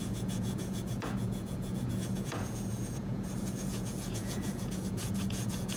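Fingertips rubbing mica powder over a silkscreen onto polymer clay, working the powder down through the screen's holes: a faint, steady dry rubbing, with two light clicks at about a second and a half and just under two and a half seconds in.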